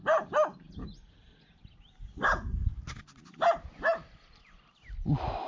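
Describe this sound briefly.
Farm dog barking: a quick run of five barks.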